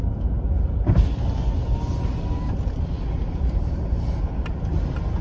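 Car running, heard from inside the cabin: a steady low rumble, with a single knock just over half a second in.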